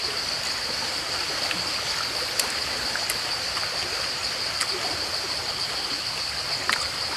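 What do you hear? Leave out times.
Steady ambient background: an unbroken high-pitched drone over an even hiss, with a few sharp, light clicks here and there.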